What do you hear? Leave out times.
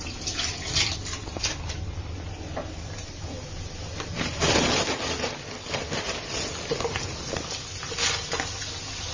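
Corn poha (corn flakes) sizzling as they deep-fry in hot oil in a steel kadhai, a steady bubbling hiss with sharper crackles now and then.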